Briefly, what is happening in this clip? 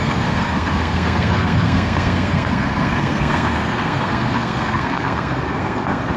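Steady road traffic: cars passing on a damp street, tyre hiss over a low engine rumble.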